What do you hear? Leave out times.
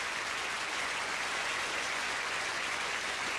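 Studio audience applauding, steady and sustained.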